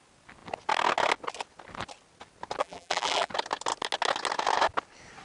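A wooden hive roof scraping and sliding on a wooden workbench as it is handled and lifted: one short rough scrape about a second in, then a longer run of scrapes from about three to five seconds in.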